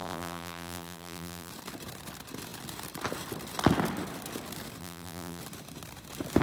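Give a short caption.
Consumer ground fountain firework spraying sparks with a steady hiss and crackle, broken by scattered sharp pops.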